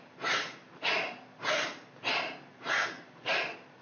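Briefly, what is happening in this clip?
A woman doing Bhastrika (bellows breath), forcing the breath in and out through the nose with her belly pumping.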